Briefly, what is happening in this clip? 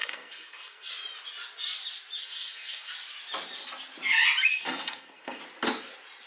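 Young cockatiel calling again and again with short chirps and scratchy calls.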